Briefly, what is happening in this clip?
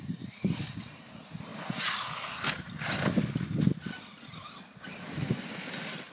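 Radio-controlled HPI Vorza truck on Badlands 3.2 tires driving hard over loose dirt, its motor and spinning tires rising and falling in repeated bursts.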